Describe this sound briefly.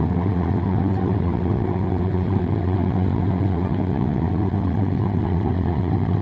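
Heavy diesel engine running steadily at a constant speed: an even, unchanging low hum.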